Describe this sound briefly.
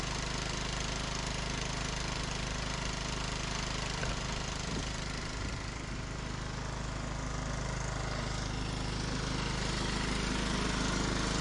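John Deere lawn tractor engine running steadily.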